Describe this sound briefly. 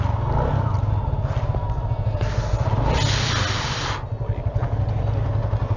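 Motorcycle engine running steadily as it is ridden slowly, with a low rumble of wind on the microphone.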